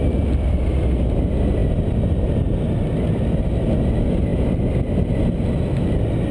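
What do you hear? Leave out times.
Motorcycle engine running steadily as the bike rides along a sandy track, mixed with dense wind rumble.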